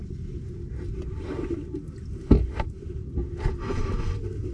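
Water moving in a plastic bucket over a low steady rumble, with scattered knocks and scrapes of handling; the sharpest knock comes about two seconds in.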